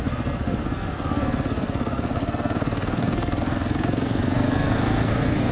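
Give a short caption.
KTM 690 Enduro R's single-cylinder engine running under way.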